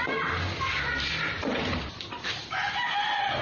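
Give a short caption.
A rooster crowing.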